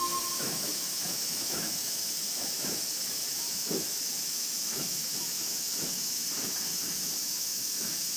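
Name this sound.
steam locomotive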